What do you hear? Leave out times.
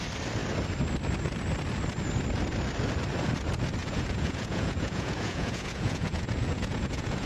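Steady rush of wind buffeting the microphone aboard a speedboat running at speed, with the boat's motor and water noise underneath.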